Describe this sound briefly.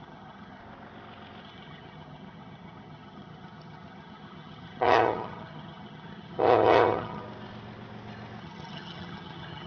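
Two CSX GE ES44AC diesel-electric locomotives approaching: two short blasts of the lead locomotive's multi-chime air horn.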